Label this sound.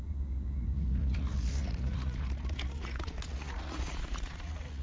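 gasp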